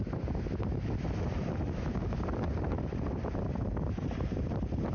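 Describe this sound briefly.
Heavy surf churning and breaking on the shore in a continuous loud roar, with strong wind buffeting the microphone.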